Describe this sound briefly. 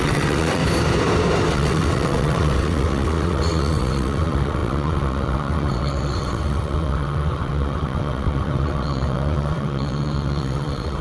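Amtrak Pacific Surfliner passenger train's bilevel cars rolling past on the rails.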